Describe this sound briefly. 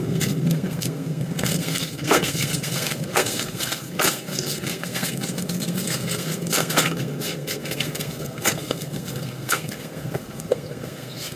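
Hard clinks of stone chips and broken tile fragments being picked up by hand and dropped, about a dozen at irregular intervals.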